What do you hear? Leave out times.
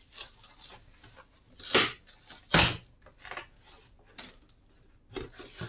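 Cardboard box being opened by hand: the flaps rub and scrape, with a few short sharp sounds.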